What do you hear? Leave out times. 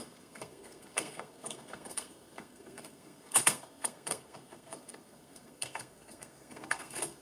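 Irregular small clicks and taps of fingers handling a replacement cooling fan and the plastic and metal parts inside an open laptop chassis.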